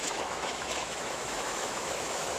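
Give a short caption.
A vehicle's tyre churning through shallow river water, with steady splashing and spray close to the microphone.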